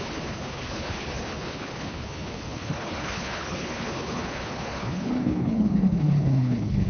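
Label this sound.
car engine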